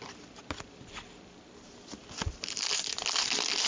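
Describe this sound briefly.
Foil trading-card pack torn open by hand.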